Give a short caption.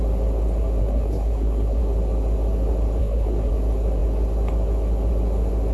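Steady low rumble and hum of background noise, unchanging throughout.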